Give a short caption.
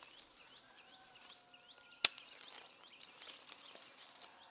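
Pruning shears snipping through citrus fruit stems.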